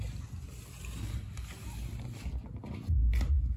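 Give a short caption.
Handling noise.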